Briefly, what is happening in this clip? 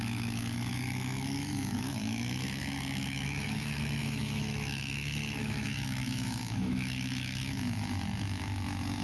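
Quad bike engine revving up and down again and again as it is ridden through deep muddy water.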